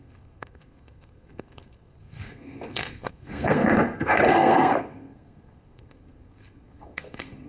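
Hand work on small sewing-machine parts: scattered light clicks, then a loud rustling and scraping stretch with a couple of sharp metallic clicks about two and a half to four and a half seconds in, and two sharp clicks near the end as a small screw and washer are set down on the table.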